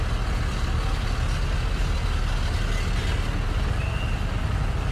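Harley-Davidson Street Rod 750's V-twin engine running at low speed in stop-and-go traffic, mixed with a diesel truck's engine close alongside. A steady, dense engine and traffic noise.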